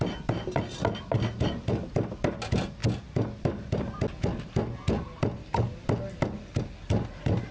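Wooden pestle pounding sliced lemongrass, galangal, kaffir lime leaves and turmeric in a deep wooden mortar, a steady run of knocks about three a second as the herbs are crushed into a paste.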